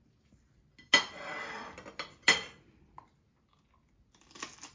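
Table knife clinking against a ceramic plate and scraping pâté across a cracker, with a sharp clink about a second in and another about halfway. Near the end there is a short crunch as the cracker is bitten.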